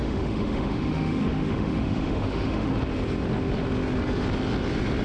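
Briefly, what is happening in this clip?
Motorcycle engine running at a steady speed while riding, its hum holding one pitch under a constant rushing noise.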